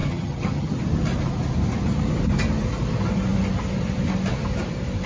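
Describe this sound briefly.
Rain dripping around a small patio, scattered faint ticks of drops over a steady low rumble.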